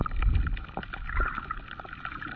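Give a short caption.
Muffled underwater sloshing and gurgling of water around a submerged GoPro, with uneven low surges and a steady faint whine beneath.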